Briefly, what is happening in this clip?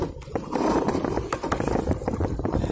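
Bicycle rattling and clattering over a bumpy dirt trail, with irregular knocks and jolts.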